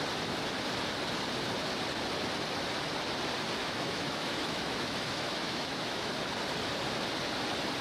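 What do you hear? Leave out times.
River whitewater rapids rushing: a steady, unbroken noise that holds level throughout.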